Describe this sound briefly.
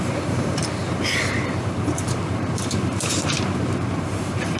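Plastic Lego bricks being handled: irregular small clicks and rattles, a dozen or so scattered through.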